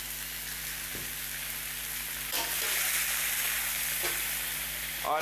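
Chicken pieces sizzling in hot ghee in a steel karahi, just after ginger-garlic paste has gone in. About two and a half seconds in there is a sharp metal clink, and the sizzling then grows louder as the pieces are stirred and turned over high heat.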